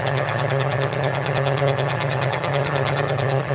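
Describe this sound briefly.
Metal lathe running at a steady speed, its motor and drive giving a constant hum with a steady whine over it. A carbide tool is fed into the spinning tool-steel workpiece, held in a four-jaw chuck, to cut a shallow witness line.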